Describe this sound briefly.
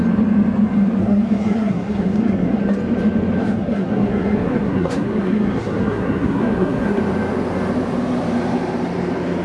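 Stainless-steel passenger coaches rolling slowly past, their wheels clicking now and then over rail joints, over a steady low hum from the train.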